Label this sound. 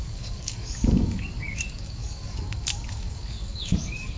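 birds and water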